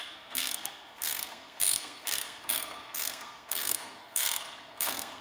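Hand ratchet wrench clicking in short repeated back-swings, about two a second, as a 17 mm brake caliper bracket bolt is undone.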